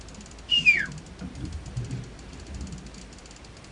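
A spinning reel being wound against a fish, with faint rapid clicking and low rumble throughout. About a second in comes a short, loud whistle that falls in pitch.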